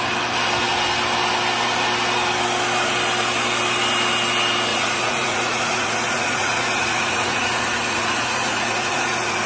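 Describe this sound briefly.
RevAir reverse-air hair dryer running steadily: a continuous rush of air with a steady hum as its motor pulls air through the hose and wand, drawing a section of hair in to dry it.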